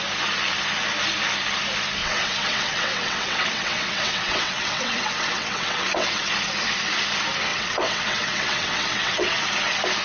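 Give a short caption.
Strips of fatty pork belly sizzling steadily in hot oil in a nonstick pan as their fat renders out. A wooden spatula stirs them, with a few sharp taps against the pan.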